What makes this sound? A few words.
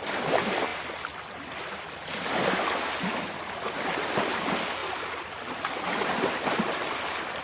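sea waves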